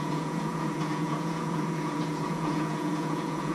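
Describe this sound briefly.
Steady mechanical hum with a few fixed tones.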